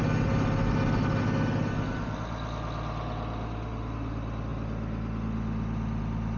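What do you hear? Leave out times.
John Deere 4440 tractor's six-cylinder turbocharged diesel running steadily.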